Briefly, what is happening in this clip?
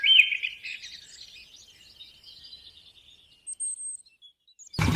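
Small birds chirping.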